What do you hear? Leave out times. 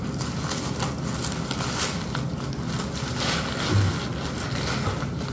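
Soft, irregular rustling and crinkling of packaging being unwrapped by hand as a purchase is taken out of its box.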